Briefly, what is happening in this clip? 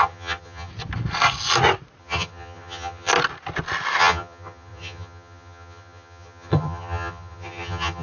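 Yellow masking tape being pulled, torn and pressed along a 1/350 plastic model ship hull, with the hollow styrene hull halves rubbing and knocking as they are handled. The sound comes in irregular rasping bursts with two short pauses.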